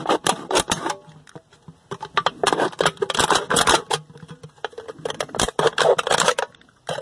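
Utility razor knife slicing into a thin aluminium beverage can: rapid crackling clicks and scrapes in about four spells, with short pauses between.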